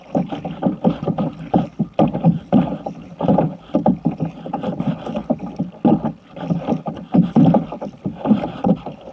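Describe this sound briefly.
Water splashing and slapping around a sit-on-top kayak as it is paddled through choppy water: a steady run of irregular splashes and knocks from the paddle strokes and small waves hitting the hull.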